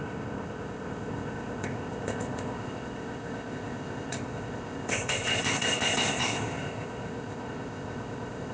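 Metal spoon clinking against a stainless-steel saucepan of boiling vegetables: a few light clicks, then a quick run of about nine sharp taps lasting just over a second, over a faint steady hiss.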